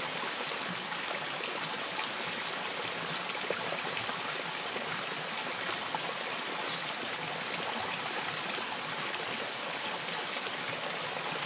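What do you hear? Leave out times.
Small stream of water running steadily down a rock crevice, with a trickling, splashing sound.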